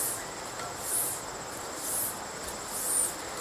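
Insects calling: a short high rising-and-falling buzz repeating about once a second over a steady thin high trill.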